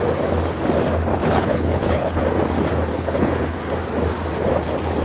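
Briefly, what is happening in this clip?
Steady wind rushing over the microphone of a camera on a moving road bike.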